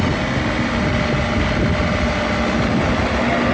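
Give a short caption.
Komatsu PC27MRX mini excavator's three-cylinder diesel engine running while the machine tracks and turns, its note shifting as the engine speed changes, with a few short clanks.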